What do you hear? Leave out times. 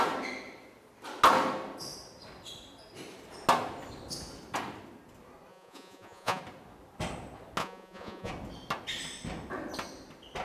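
Squash ball being hit back and forth in a rally.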